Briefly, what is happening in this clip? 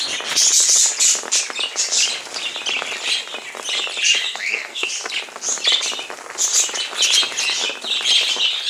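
A flock of budgerigars chattering and chirping continuously, many birds calling over one another at once.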